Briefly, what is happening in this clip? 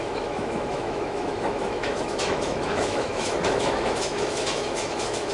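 KiHa 11-100 diesel railcar heard from inside the passenger cabin, running steadily with an even engine and drivetrain hum.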